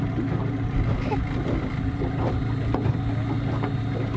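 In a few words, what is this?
boat motor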